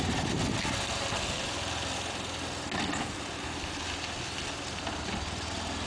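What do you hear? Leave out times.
BMW motorcycle-and-sidecar outfit running at low, steady revs as it is ridden slowly.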